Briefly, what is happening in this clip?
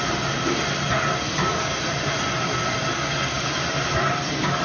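Steam locomotive venting steam.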